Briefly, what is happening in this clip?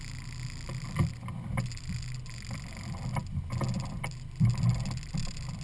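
Evinrude 50 hp E-TEC two-stroke outboard running slowly at light throttle as the boat manoeuvres, a steady low rumble.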